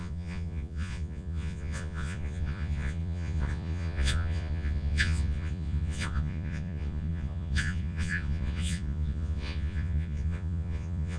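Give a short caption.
Close-miked chewing and biting of a McDonald's sandwich: soft crunches and wet mouth clicks.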